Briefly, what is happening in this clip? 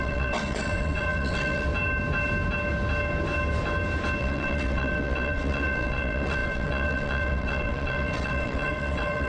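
A BNSF freight train running past with a steady low rumble. Several high ringing tones sound unbroken over it throughout.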